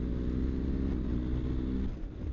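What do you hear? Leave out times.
BMW R1250 GS boxer-twin engine running under way, rising in pitch several times as the bike accelerates out of bends and dropping back each time the throttle eases or the gear changes.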